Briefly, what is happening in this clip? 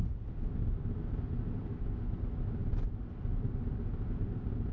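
Steady low road rumble and engine hum heard inside the cabin of a Suzuki Hustler kei car.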